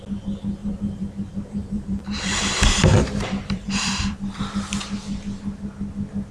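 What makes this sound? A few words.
computer mouse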